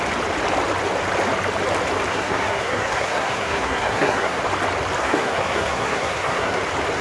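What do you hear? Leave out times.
Shallow trout stream rushing and splashing over rocks in a riffle, a steady, even flow of water.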